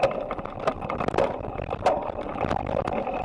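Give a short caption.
Steady engine-like hum with scattered knocks and rattles, picked up by a handlebar-mounted camera on a moving bicycle.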